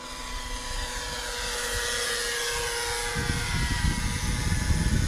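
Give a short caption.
Radio-controlled scale Bell 47G model helicopter flying overhead, its motor and rotor whine rising and falling in pitch as it passes back and forth.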